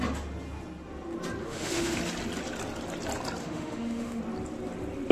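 Water poured from a plastic container into a plastic bowl, a steady splashing pour that starts about a second in. A single sharp knock near the end.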